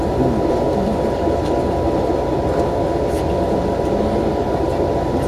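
Steady cabin noise inside an L0 series maglev car rolling slowly on its rubber tyres to a stop, with a constant hum from the car's equipment.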